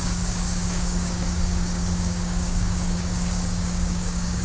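Steady background hum with a low rumble and an even high hiss, with no distinct events: room tone.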